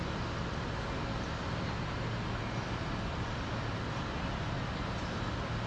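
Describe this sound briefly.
Steady rumble of road traffic with a low, even engine hum.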